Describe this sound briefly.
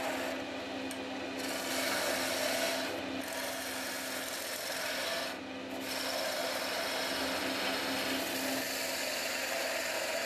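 A small wood lathe runs with a steady hum while a hand-held flat turning chisel cuts a spinning wooden blank, giving a continuous scraping hiss as shavings come off. The hiss breaks off briefly several times where the tool leaves the wood.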